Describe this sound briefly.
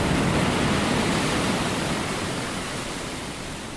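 Ocean surf breaking on a beach: a steady wash of waves.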